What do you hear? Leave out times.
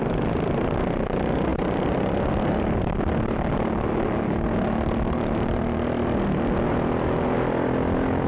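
Racing ride-on lawnmower engine at high revs, heard onboard. The pitch drops and climbs again several times as the throttle is eased and reopened through the turns.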